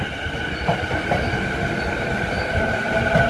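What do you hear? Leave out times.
JR Saikyō Line electric commuter trains running through the station below, a low rumble of wheels on rails with the whine of the trains' motors and wheels sliding slowly in pitch.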